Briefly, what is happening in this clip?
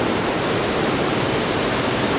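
Water pouring over a wide, low waterfall spilling across a rock ledge.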